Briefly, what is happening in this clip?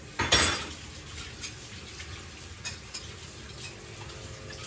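Kitchen tap running steadily into a metal sink as greens are rinsed, with about five sharp clunks of dishes and utensils on the sink and counter.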